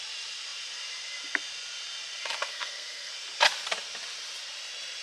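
A steady high hiss of background noise with a few sharp clicks and snaps, the loudest a little past halfway.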